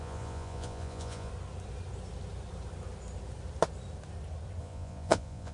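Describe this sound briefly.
Wild turkey toms gobbling.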